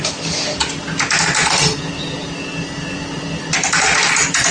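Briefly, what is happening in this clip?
Typing on a computer keyboard in two short runs of rapid keystrokes.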